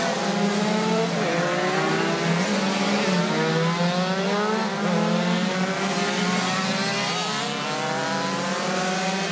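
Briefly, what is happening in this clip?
A pack of 50cc two-stroke racing moped engines running hard, several at once, their high-pitched whine rising and falling as the riders ease off and open the throttle through the corners.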